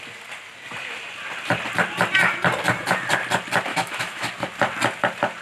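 Kitchen knife dicing an onion on a plastic cutting board: quick, rapid taps of the blade striking the board, about four to five a second, starting a little under two seconds in.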